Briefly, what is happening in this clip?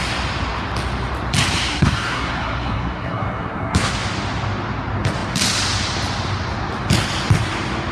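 A volleyball struck hard again and again.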